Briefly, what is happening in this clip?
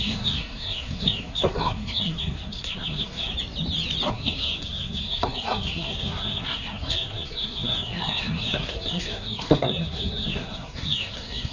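Many small birds chirping nonstop in a dense chorus of short, quick falling chirps, with scattered light clicks and taps from hands and food on plates.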